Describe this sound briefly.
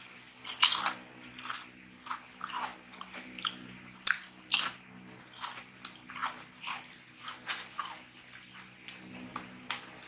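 Jack 'n Jill V-Cut ridged potato chips being bitten and chewed.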